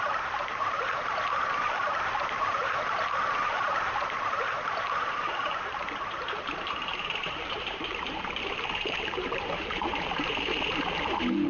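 Steady trickling, babbling water, like a small stream.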